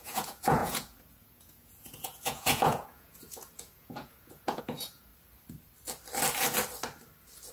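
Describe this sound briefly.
Kitchen knife slicing a raw carrot lengthwise into thick strips on a cutting board: irregular crisp cuts and knocks of the blade on the board.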